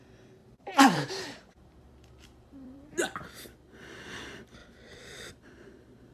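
A man's two short pained cries, each dropping in pitch, about two seconds apart, then sharp breaths: the reaction to pricking his fingertip with a pin to draw blood.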